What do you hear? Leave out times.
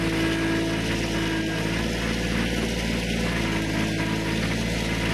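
Kubota tractor's diesel engine running steadily, close by.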